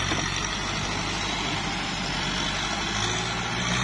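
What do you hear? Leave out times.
Kubota tractor's diesel engine working under load as it pushes through deep mud, revving up and down several times.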